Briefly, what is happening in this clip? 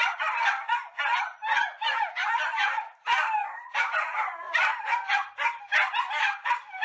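Three small dogs, a Maltese among them, barking and yipping together nonstop. The high-pitched barks come thick and fast and overlap, with almost no pause.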